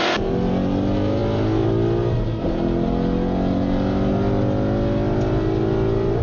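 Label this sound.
car engine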